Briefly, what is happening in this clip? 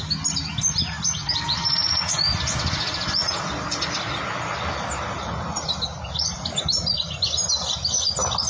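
European goldfinch singing.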